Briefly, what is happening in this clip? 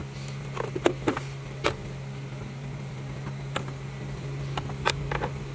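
A vacuum cleaner runs with a high whine while sucking dirt from around the fuel pump opening.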